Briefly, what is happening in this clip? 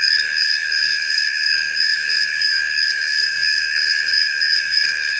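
Night insect chorus: several crickets trilling steadily at different pitches, the highest trill pulsing in a fast, even beat.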